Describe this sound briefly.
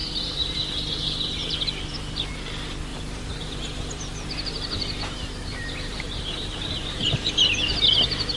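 Small birds singing.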